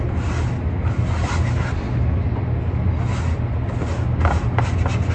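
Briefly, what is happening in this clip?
Paintbrush bristles brushing orange paint across a paper plate: soft, irregular scratchy rubbing strokes over a faint steady low hum.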